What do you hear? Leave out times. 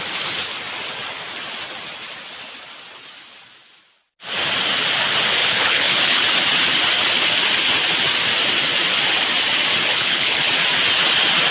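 Waterfall: the steady rush of water pouring down onto rocks.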